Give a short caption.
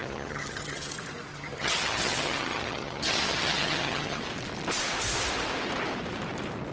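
Dynamite charges going off in reinforced concrete walls.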